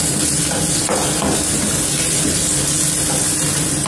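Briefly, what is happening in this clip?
Raw bone-in chicken sizzling in hot ghee with onions in a karahi as it is stirred and turned with a spatula, which scrapes and knocks against the pan a few times.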